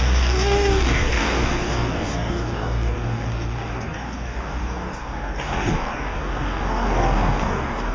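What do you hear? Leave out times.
Steady low rumble of a moving vehicle heard from inside its cabin, loud.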